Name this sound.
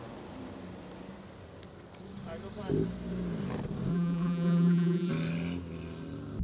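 car engine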